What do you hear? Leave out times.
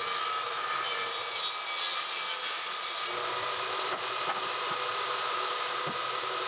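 Homemade table saw, its blade set through a plywood top, running steadily with a constant whine. It rips through wood in several passes and runs free in the short spells between them.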